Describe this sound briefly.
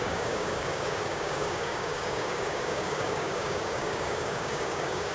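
Steady, even rush of thunderstorm rain, with no thunderclap and no change in level.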